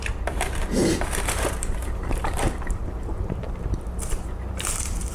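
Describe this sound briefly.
Close-miked chewing and biting of spicy stir-fried instant noodles (mi goreng), with many small crunchy clicks and smacks spread throughout.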